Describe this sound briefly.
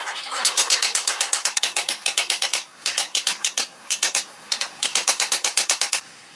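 Claw hammer driving nails into pine framing battens.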